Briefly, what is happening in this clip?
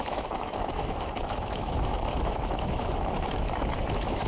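Mountain bike rolling over a rough, rocky trail: a continuous rumble of tyres on stone with frequent clicks and rattles from rocks and the bike.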